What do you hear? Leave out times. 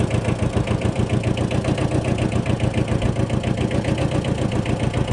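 Kubota B5100E sub-compact tractor's diesel engine running steadily at idle.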